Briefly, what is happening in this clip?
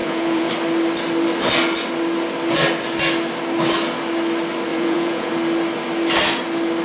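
TIG tack-welding of stainless steel sheet.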